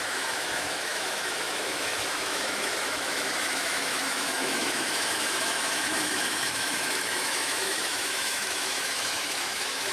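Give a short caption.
O-gauge three-rail model trains running, among them a Lionel No. 51 Navy Yard switcher. Metal wheels clatter steadily on the track, with a gear and motor whine that swells and fades.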